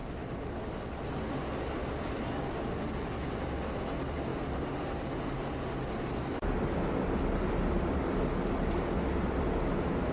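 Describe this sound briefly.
Steady drone of a car ferry's engines under a wash of wind and sea noise.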